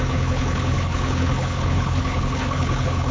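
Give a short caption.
Engine idling steadily with a constant low hum.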